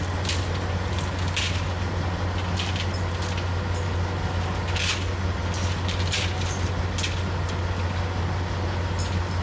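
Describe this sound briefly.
Drilling rig machinery running with a steady low drone, over which come frequent sharp metallic clanks and knocks of chain and tools on the steel rig floor.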